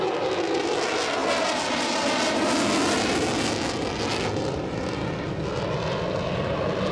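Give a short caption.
F-16 Fighting Falcon fighter jet's engine noise, heard from the ground as the jet maneuvers overhead. It is loud and continuous, with a sweeping, phasing whoosh that rises and falls as the jet passes.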